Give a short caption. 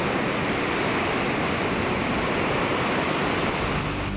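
A loud, steady rushing noise like surf or wind.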